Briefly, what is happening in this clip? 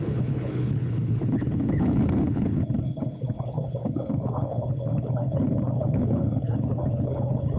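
Motorcycle engine running steadily with road and wind noise, with a muffled voice over it.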